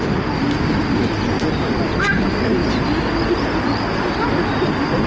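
Steady low rush of a distant British Airways Airbus A380's four jet engines at takeoff power as it rolls and rotates, with birds calling close by and one short chirp about two seconds in.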